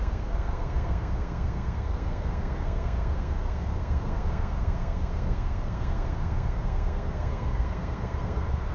"Five ambiances in the time of COVID19" Soundscape
Chapter XXXVII of Ascolto il tuo cuore, città. I listen to your heart, city
Wednesday April 8 2020. Fixed position on an internal terrace at San Salvario district Turin, twenty nine days after emergency disposition due to the epidemic of COVID19.
Five recording realized at 8:00 a.m., 11:00 a.m., 2:00 p.m., 5:00 p.m. and 8:00 p.m. each one of 4’33”, in the frame of the project Les ambiances des espaces publics en temps de Coronavirus et de confinement, CRESSON-Grenoble research activity.
The five audio samplings are assembled here in a single audio file in chronological sequence, separated by 7'' of silence. Total duration: 23’13”